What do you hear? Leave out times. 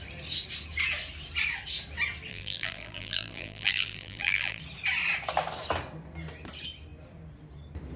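Birds chirping and squawking over and over, many short calls overlapping, with a steady low hum underneath.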